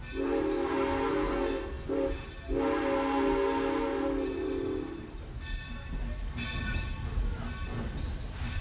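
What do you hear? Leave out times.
A train sounds its horn, a chord of several notes, in two sets of the grade-crossing signal: long, long, short, long. A low rumble runs underneath.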